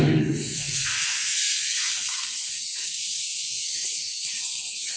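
Blackboard duster wiping chalk off the board: faint, uneven soft rubbing under a steady hiss.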